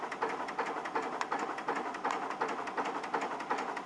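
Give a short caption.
Steam crane's engine running with a quick, even chuff as it hoists a heavy load on its chains. It starts suddenly and keeps a steady beat.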